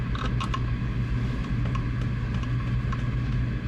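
Scattered light clicks and taps of small metal parts and hand tools being handled, a quick cluster of them in the first second, over a steady low hum.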